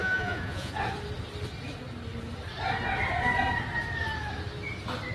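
A rooster crowing faintly twice, the second crow longer and drawn out.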